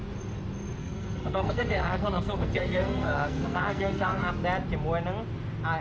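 A person talking from about one and a half seconds in, over a steady low rumble of background noise.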